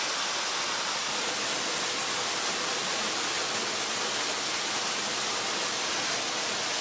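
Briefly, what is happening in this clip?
Steady rush of a waterfall and of water cascading over rocks in a mountain stream.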